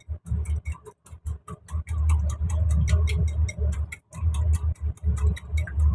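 A small whisk clicking fast against a ceramic bowl as eggs are beaten, about seven strikes a second, with a few short pauses.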